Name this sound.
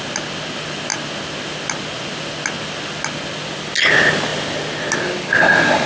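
computer mouse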